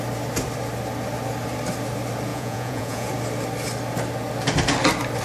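Hands handling and tying yarn around the wooden pegs of a dye board: faint rustling and rubbing over a steady low hum. The handling gets busier near the end, with a few light clicks and a soft knock on the wood.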